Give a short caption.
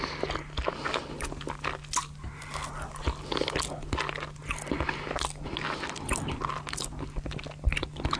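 Close-miked mouth sounds of eating stracciatella mousse pudding from a spoon: wet lip smacks and soft chewing with slight crunches from the chocolate flakes, and many sharp clicks. A faint steady low hum underlies it.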